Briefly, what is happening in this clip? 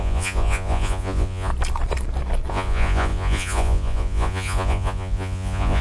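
Close-miked mouth sounds of a person chewing soft braised chicken and rice: wet smacks and clicks of biting and chewing, irregular and continuous, over a steady low hum.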